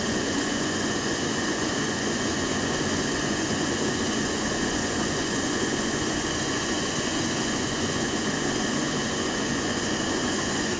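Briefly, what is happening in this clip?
Electric mini food chopper's motor running steadily, with a whining hum, as its blades chop red chillies in a glass bowl.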